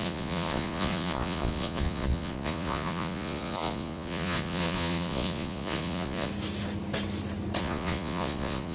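Paper kitchen towels rustling and crinkling as raw pork pieces are patted dry by hand, with scattered light clicks and a few sharper taps, the loudest between about one and a half and three and a half seconds in. A steady low hum runs underneath.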